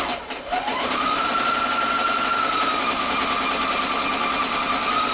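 Electric domestic sewing machine stitching at its largest stitch length with loosened thread tension, so the fabric gathers into a ruffle. The motor starts briefly, then speeds up about half a second in, runs steadily, and stops just before the end.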